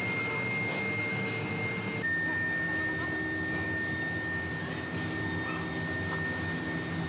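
Shop machine tool running steadily: a motor hum with a thin, high, steady whine. The whine steps slightly lower a little over two seconds in.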